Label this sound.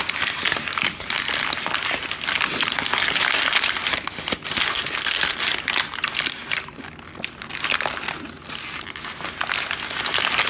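paper wrapper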